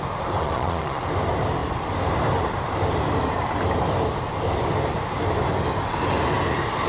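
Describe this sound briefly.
Express passenger train hauled by an electric locomotive passing at speed.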